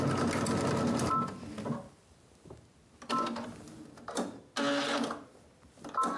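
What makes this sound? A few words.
sewing machine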